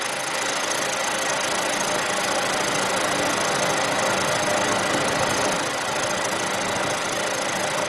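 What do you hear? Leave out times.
Milling machine running steadily.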